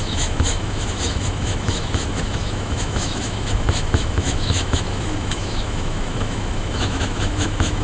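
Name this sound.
pencil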